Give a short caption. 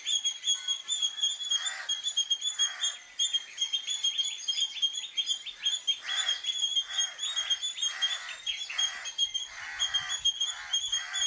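Indian palm squirrel (three-striped palm squirrel) giving its alarm call.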